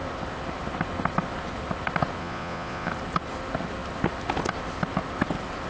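Light clicks and knocks of hands and tools being handled on a wooden workbench, scattered a second or so apart, then a quick run of sharp taps near the end.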